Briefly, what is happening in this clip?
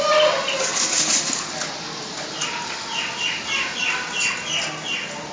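Black francolin flapping its wings in the sand floor of its cage as it settles into a dust bath.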